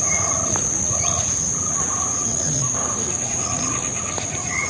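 Steady high-pitched trill of insects, with a lower, short chirping call repeating about twice a second.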